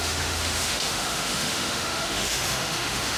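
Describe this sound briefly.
Garden hose jet spraying and spattering on walls, a gate and leaves: a steady rain-like hiss of falling drops.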